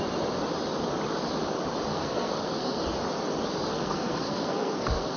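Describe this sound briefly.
River current rushing steadily around a wading angler, an even hiss of flowing water.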